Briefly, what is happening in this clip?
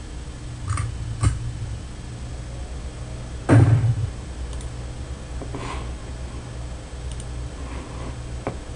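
Scattered computer mouse clicks and small desk noises over a low steady hum.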